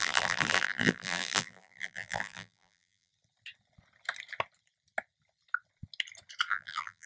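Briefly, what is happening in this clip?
Potato crisps being crunched.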